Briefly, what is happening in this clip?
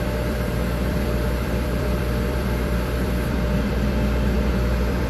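Thunder Laser CO2 laser engraver running an engrave job on wood: a steady mechanical hum from its exhaust fan and air assist, with a faint steady whine as the laser head moves.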